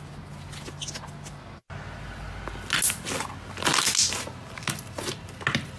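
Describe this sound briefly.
Slime being pressed and squeezed by hand, making sticky crackles and small wet pops.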